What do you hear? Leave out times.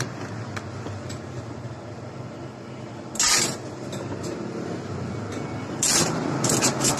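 Small metal starter-motor parts clicking and rattling as they are handled.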